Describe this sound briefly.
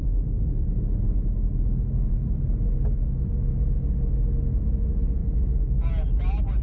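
Steady low rumble of a vehicle's engine and tyres driving slowly on a paved road.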